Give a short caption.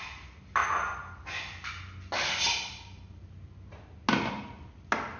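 Metal cookware clanking and scraping.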